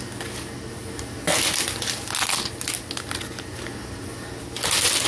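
Foil Lego minifigure blind bags crinkling as they are handled and set down, in three short spells.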